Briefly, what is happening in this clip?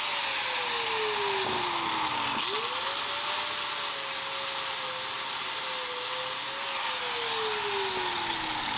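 Corded angle grinder running against a steel strut, grinding down the factory dust-cover sleeve, with a loud high-pitched grinding hiss.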